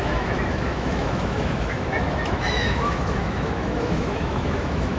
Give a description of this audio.
This is a recording of the harbour located in Valdivia. I used Sennheiser MS microphones (MKH8050 MKH30) and a Sound Devices 633.